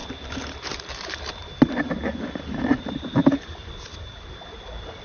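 Small clear plastic bait bag crinkling and rustling in the hand, with a sharp click partway through, over a faint steady stream rush.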